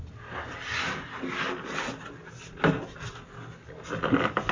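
A large plywood tabletop being handled into place, scraping and rubbing against wood, with a sharp knock about three seconds in and several quick knocks near the end.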